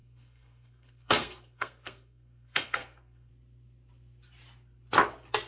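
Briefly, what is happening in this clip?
Wooden boards being shifted and set down on a stack: a series of sharp knocks and clunks in small groups.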